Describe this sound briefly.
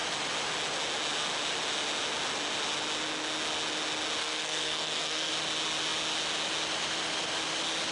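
Onboard sound of a radio-controlled model plane in flight: a steady rush of air over the camera with a steady motor and propeller hum.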